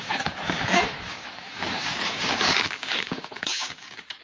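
Rustling and scraping of a cardboard mailer box being handled and opened, with one sharp snap about three and a half seconds in.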